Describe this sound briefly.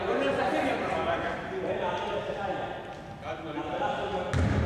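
Voices talking in a large, echoing gymnasium.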